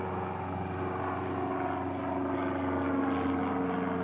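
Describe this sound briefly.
Single-engine Cessna propeller plane flying past overhead.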